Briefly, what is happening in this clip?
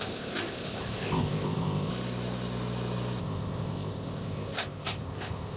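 JCB 3DX backhoe loader's diesel engine running steadily.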